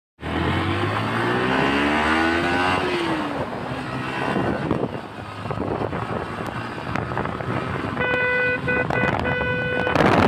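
Sound cuts in abruptly about half a second in: a vehicle's engine accelerating on a road, its pitch rising for about two seconds and then dropping, under steady road and wind noise. Near the end a vehicle horn sounds several short times, followed by a brief louder rush of noise.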